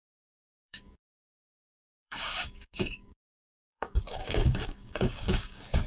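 Clear plastic shrink wrap being torn and crinkled off a trading-card hobby box: two short rips about two and a half seconds in, then steady crinkling and crackling from about four seconds on.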